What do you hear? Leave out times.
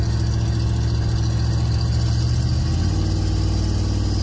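Engine and exhaust of an OBS Chevrolet pickup heard from inside the cab while driving.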